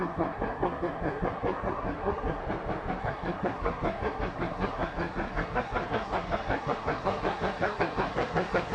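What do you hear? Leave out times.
GWR 56xx class 0-6-2T steam tank locomotive No. 5619 working hard uphill with a passenger train. Its exhaust beats come quick and regular and get louder as it draws near.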